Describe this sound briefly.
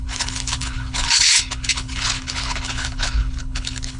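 Hands handling RC kit parts: a plastic parts bag rustles and crinkles in repeated short bursts, and small parts click against a metal parts tray. A steady faint low hum runs underneath.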